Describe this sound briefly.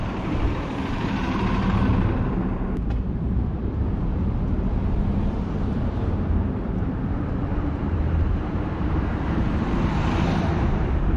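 City road traffic, cars and trucks, heard from a moving e-bike as a steady mix of engine and tyre noise.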